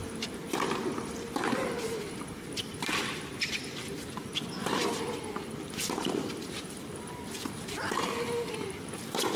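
Tennis ball being hit back and forth with racquets in a rally on a hard court: a sharp pop every one to two seconds. A player's short grunt follows some of the hits.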